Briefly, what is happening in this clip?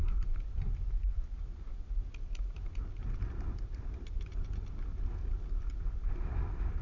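Low rumble of wind buffeting an action-camera microphone as the player moves, with scattered runs of faint, sharp pops in quick succession.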